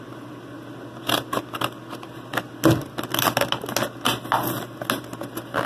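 A cardboard-and-plastic blister pack being cut open with scissors and pulled apart: irregular snips, clicks and crinkles of card and plastic, beginning about a second in.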